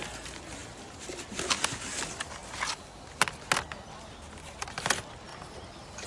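Outdoor ambience with a steady low rumble and scattered light clicks and knocks, several close together in the middle and a couple near the end, from goods being handled and moved about.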